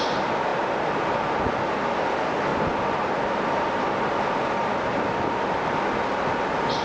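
Icebreakers moving through pack ice: a loud, steady rumbling noise of ship machinery and ice, with a faint steady hum. Two brief high squeaks, one just after the start and one near the end.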